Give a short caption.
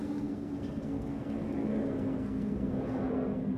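High-performance powerboat engines running on the water, growing louder as the boat comes closer, with the engine note drifting slightly lower.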